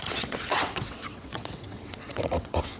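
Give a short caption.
Page of a hardcover picture book being turned.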